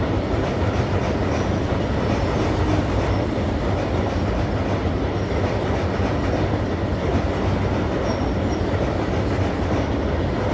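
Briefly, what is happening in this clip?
Long freight train crossing a steel truss bridge: a steady rumble of wagon wheels on the rails that does not change. Short high squeaks come and go over it.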